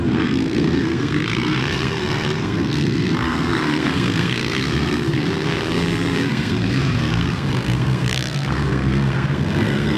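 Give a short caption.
Motocross dirt bike engines running hard on a track, the pitch rising and falling rapidly with throttle and gear changes.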